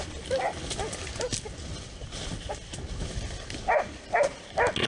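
Polish hound (Gończy polski) baying in the woods: scattered short calls, then a quick run of much louder ones from about four seconds in.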